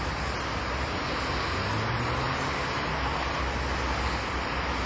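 Steady outdoor background noise: a low rumble under an even hiss, like distant traffic. A low hum swells briefly about two seconds in.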